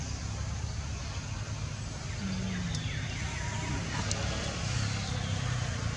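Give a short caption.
Outdoor ambience: a steady low rumble.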